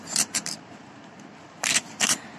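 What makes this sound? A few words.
packaging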